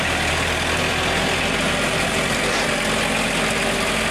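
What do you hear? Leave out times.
Combilift four-way forklift's engine running steadily as the truck travels with a long load.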